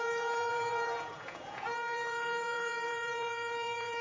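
A fan's horn blown in long steady blasts: one that stops just over a second in, then after a short gap another of about two seconds, over voices from the stands.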